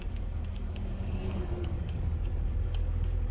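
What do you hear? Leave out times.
Steady low rumble of a moving car, heard from inside the cabin.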